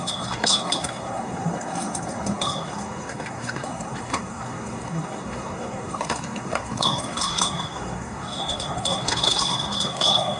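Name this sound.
metal jangling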